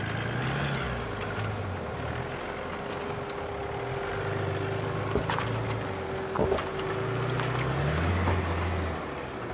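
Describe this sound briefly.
Mercedes-Benz G-Class SUV engine running at low speed under load as it crawls over rocks off-road, its pitch rising and falling with the throttle, with the sound changing abruptly a couple of times where shots are cut together.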